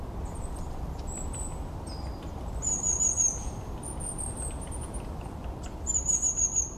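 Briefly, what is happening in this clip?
Nature ambience: small birds chirping in short, very high-pitched notes, some sliding downward, over a steady low rushing noise.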